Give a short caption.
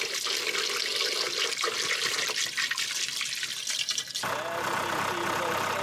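Coolant splashing and gurgling as it is poured from a jug through a funnel into a diesel engine's coolant filler.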